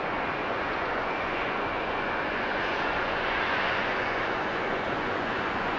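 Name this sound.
jet airliner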